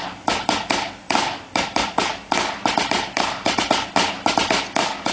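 Snare drum played with wooden sticks: a repeating rudiment of quick grouped strokes, a five-stroke roll with the last double delayed, which comes out as the flam drag.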